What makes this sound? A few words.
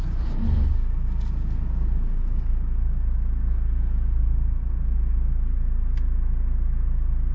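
car engine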